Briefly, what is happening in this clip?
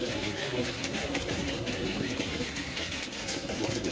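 X2 roller coaster train being hauled up its chain lift hill: a steady mechanical rattle of the lift chain with continuous clicking from the anti-rollback under the cars.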